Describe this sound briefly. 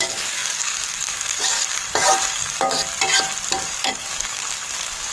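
Fried noodles sizzling in a hot wok, with a slotted metal spatula scraping and knocking against the pan again and again as they are tossed.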